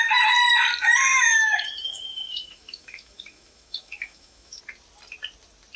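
A rooster crowing once, a long call with a drawn-out tail that fades about two and a half seconds in, followed by faint scattered ticks.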